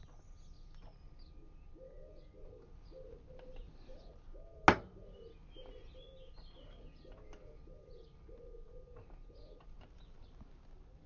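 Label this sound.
mallet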